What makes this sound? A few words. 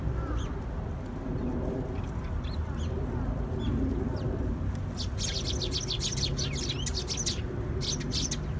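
sparrow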